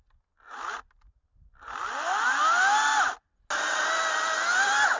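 Chainsaw revving up to full throttle: a short blip about a second in, then a rising whine that holds high, breaks off briefly and comes back steady for a second long run.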